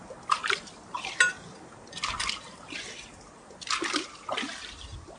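Small wind-driven waves lapping and splashing against a concrete dam edge, in short irregular slaps a second or so apart.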